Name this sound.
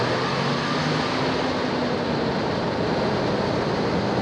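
car engine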